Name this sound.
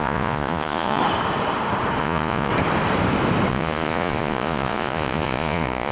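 engine noise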